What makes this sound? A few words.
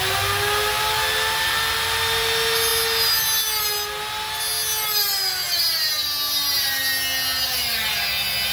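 angle grinder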